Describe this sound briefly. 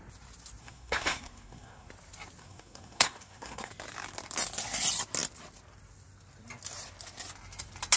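Frozen pork belly slices sizzling in a skillet on a portable butane gas stove.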